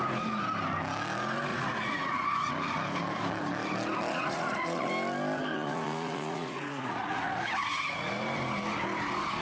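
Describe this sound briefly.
Cadillac CTS sedan doing donuts.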